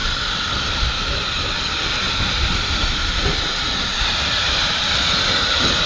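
SECR O1-class 0-6-0 steam locomotive No. 65 running slowly into a station with its train: a steady hiss of steam over a low rumble, growing slowly louder as it approaches.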